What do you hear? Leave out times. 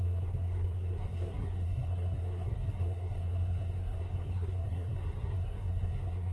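Cessna 172R's four-cylinder Lycoming engine and propeller running at low power through the approach, flare and landing roll, heard from inside the cabin.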